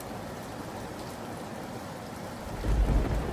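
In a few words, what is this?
thunderstorm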